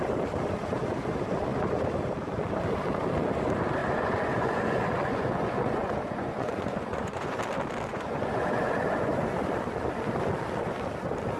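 Mercedes NG 1222 truck on the move: its diesel engine running under heavy wind noise on a microphone held outside the cab window, with tyre noise from a wet road.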